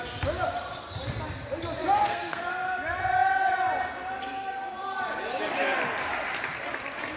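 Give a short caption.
A basketball bouncing on a hardwood gym floor during live play, with voices calling out in the gym.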